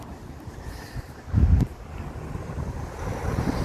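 Wind buffeting the microphone as a low rumble, with one stronger gust about one and a half seconds in.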